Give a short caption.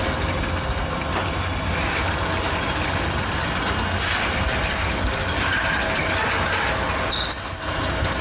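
Mobile boat hoist (travel lift) on the move with a sailboat hanging in its slings.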